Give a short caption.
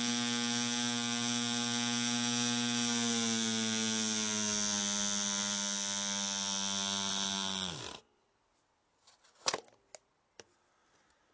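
PAW 80 BR C 0.8cc ball-raced, Schnuerle-ported model diesel engine running steadily with its propeller.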